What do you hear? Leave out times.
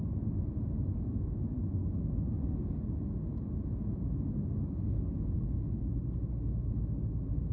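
Car road and engine noise heard inside the cabin while driving at highway speed: a steady low rumble.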